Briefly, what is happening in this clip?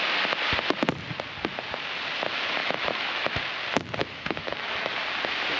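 Aerial fireworks display: a dense crackling wash with several sharp bangs spread through it.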